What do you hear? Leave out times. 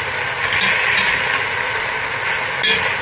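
Chicken pieces sizzling in oil in a stainless steel pot as they are stirred with a metal spoon.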